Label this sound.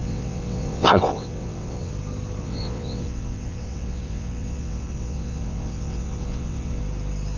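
cricket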